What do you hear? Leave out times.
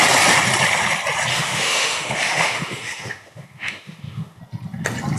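A dog splashing as it wades off the bank and swims out through the water.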